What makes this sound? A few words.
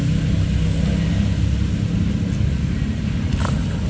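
vehicle engine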